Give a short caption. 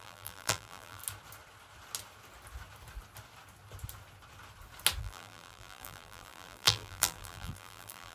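A wood fire crackling.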